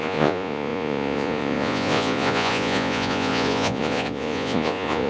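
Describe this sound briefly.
Skid-steer-mounted firewood processor at work: a log being forced through the splitting wedge, the wood cracking and splintering many times over the steady hum of the loader's diesel engine and hydraulics.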